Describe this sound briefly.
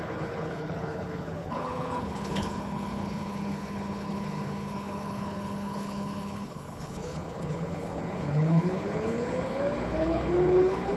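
Scania bus's diesel engine heard from inside the saloon.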